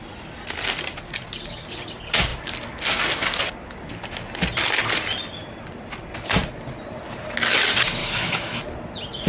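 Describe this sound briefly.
Puff pastry being handled on a parchment-lined baking tray.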